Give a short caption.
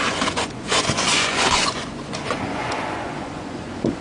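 Handling noise.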